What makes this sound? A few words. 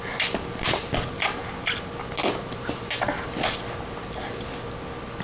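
taps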